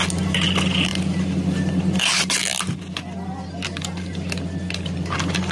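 Plastic cup of ice being unsealed: the lid film crinkles and tears, loudest about two seconds in, followed by light clicks and taps of ice and pieces dropped into the plastic cup, over a steady low hum.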